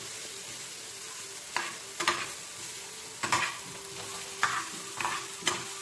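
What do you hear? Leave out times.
Chopped onion, garlic, ginger and chillies sizzling in hot oil in a frying pan, with a spoon scraping and clicking against the pan at irregular moments as they are stirred.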